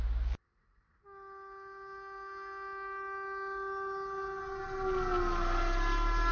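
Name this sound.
train horn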